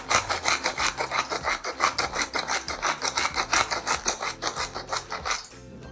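Hand-twisted salt grinder grinding salt into a bowl: a fast, even run of gritty ratcheting rasps, about ten a second, that stops near the end.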